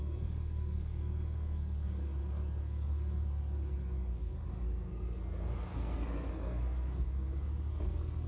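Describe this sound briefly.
Steady low rumble of a vehicle's engine and road noise heard from inside the cabin while driving, with a few faint brief sounds over it.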